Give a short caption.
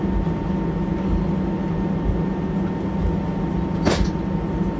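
Steady cabin drone of an Airbus airliner taxiing.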